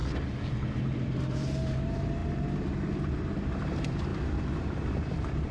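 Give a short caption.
Suzuki Kei Works pulling away and driving slowly, heard from inside the cabin: a steady low engine and drivetrain hum.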